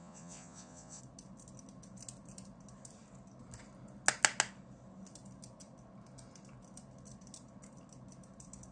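Powder brush tapping and dabbing setting powder onto the face close to the microphone: a run of faint, fine ticks and brushing, with a short cluster of louder clicks about four seconds in.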